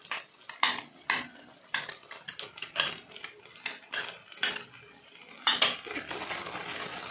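Metal spoon clinking and scraping against a glass bowl while stirring yogurt and spooning it out, in irregular light taps. Near the end a soft steady hiss sets in.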